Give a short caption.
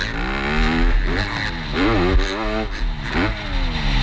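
Yamaha motocross bike's engine revving hard and falling back over and over as the throttle is opened and chopped through jumps and turns, heard from on the bike.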